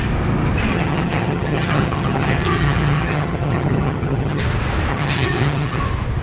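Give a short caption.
Motorcycle riding along a road: steady engine and wind rumble on the camera microphone.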